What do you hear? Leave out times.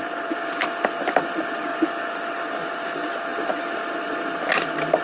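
Irregular light clicks and taps from leatherworking tools and pieces being handled at a workbench.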